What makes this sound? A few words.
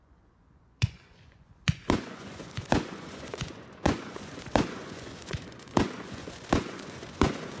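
fireworks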